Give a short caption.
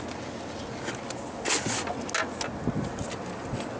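Handling and movement noise on a small boat: scattered light knocks and clatter.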